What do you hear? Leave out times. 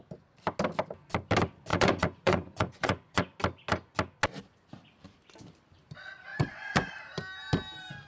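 Large kitchen knife chopping root on a thick wooden chopping block.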